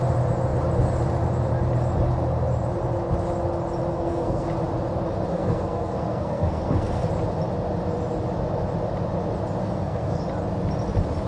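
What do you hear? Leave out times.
2014 New Flyer XDE60 articulated hybrid bus running.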